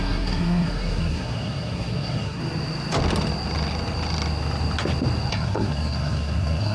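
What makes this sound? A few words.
boat gear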